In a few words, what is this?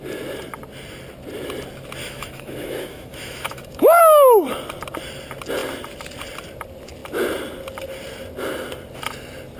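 breathing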